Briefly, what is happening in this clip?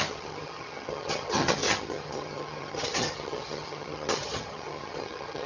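Work on the thin sheet steel of a scrap-built stove.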